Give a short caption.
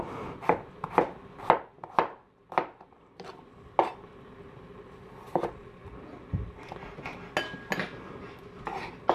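Kitchen knife dicing potatoes on a cutting board.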